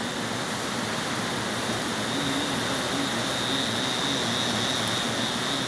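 Steady roar of heavy storm surf breaking on the beach, with wind on the microphone.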